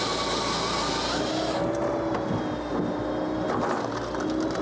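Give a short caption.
Japa 395 firewood processor running off a tractor's PTO, working through ash logs.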